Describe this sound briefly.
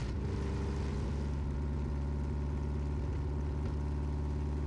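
Ford GT40's straight-piped V8 exhaust, loud, pulling at a steady engine speed while driving.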